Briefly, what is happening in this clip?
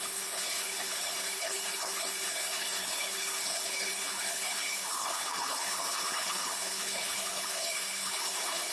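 Homemade wood lathe's electric motor running steadily, spinning a small wooden lure blank, while a chisel cuts into the turning wood in short scraping passes.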